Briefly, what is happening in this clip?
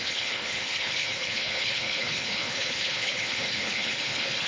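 Toshiba TMD-13 CNC vertical boring mill running: a steady low machine hum.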